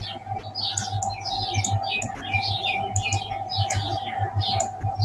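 Small birds chirping faintly in the background: quick, falling chirps several times a second, over a faint steady hum.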